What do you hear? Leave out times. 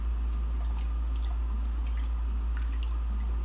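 Green silicone spatula stirring salt into lye water in a glass measuring jug: light liquid swishing with faint, scattered clicks against the glass, over a steady low hum.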